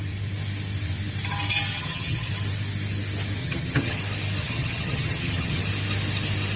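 Steady electrical hum and high hiss from an automatic spring-making machine, with no working strokes. A short squeaky tone comes about a second in, and a single click about three and a half seconds in.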